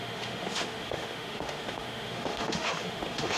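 Foley footsteps and scuffling performed for a fight scene: a scattering of light taps and knocks, busier in the second half, over a faint steady hiss and whine.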